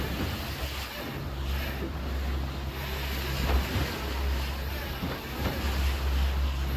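Suzuki 175 four-stroke outboard motor running steadily as the boat is underway, with a low hum under the rush of the churning wake and wind buffeting the microphone.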